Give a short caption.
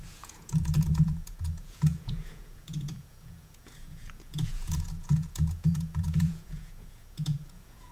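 Computer keyboard typing in several short runs of keystrokes, each key carrying a dull low thud, as short words are typed.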